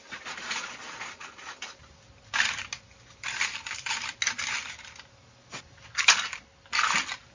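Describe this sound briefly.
Food prep with a knife on a wooden cutting board: scattered knocks and clinks of the knife and utensils.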